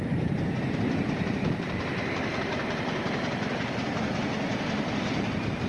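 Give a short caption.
British Rail Class 56 diesel-electric locomotive, with its Ruston-Paxman V16 diesel engine, running past slowly at the head of a train of MGR coal hoppers.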